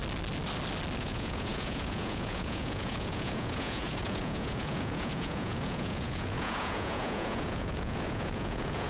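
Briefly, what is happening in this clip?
Harley-Davidson Iron 883's air-cooled V-twin running at road speed under heavy wind buffeting on the microphone, very loud throughout.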